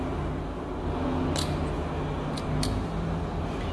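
Three faint, sharp clicks from the stylus of a Mitutoyo dial test indicator with a one-way clutch being pushed by a finger: one about one and a half seconds in, then two close together a second later. A low steady room hum lies underneath.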